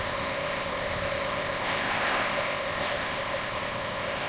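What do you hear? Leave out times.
Autogenous TIG welding arc on a stainless steel sanitary pipe fitting: a steady hiss with an even high-pitched hum.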